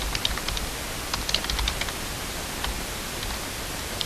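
Computer keyboard typing: short runs of keystroke clicks with pauses between them, over a steady background hiss.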